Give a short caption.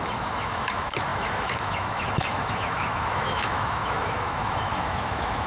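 An American football kicked off the ground for a field goal: a few sharp taps of the approach.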